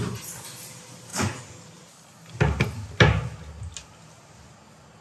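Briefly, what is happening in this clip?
Household knocks and bangs, typical of cupboard doors and things being moved while tidying up.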